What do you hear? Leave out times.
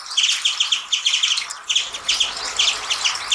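Japanese white-eye singing: quick twittering phrases of rapid high notes, repeated one after another with short gaps.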